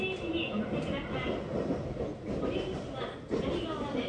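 Running noise inside a JR Kyushu 817 series electric train at speed: a steady rumble of wheels on the rails, heard from the passenger cabin.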